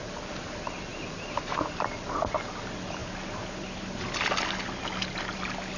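Water lapping and sloshing faintly against a fishing boat's hull, over a low steady hum. A few light clicks come about one and a half seconds in, and a brief splashy burst follows about four seconds in.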